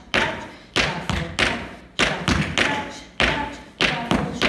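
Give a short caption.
Metal taps of tap shoes on a studio floor.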